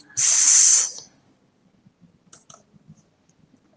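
A short breathy hiss about a second long near the start, then a few faint, scattered clicks of a computer mouse and keyboard.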